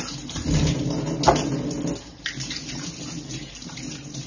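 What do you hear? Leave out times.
Water running steadily, with a few knocks.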